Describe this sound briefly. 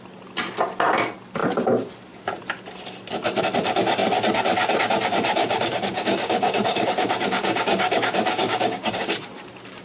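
Scraping and rubbing on a Ford Bronco's plastic instrument cluster as hands work at its circuit board.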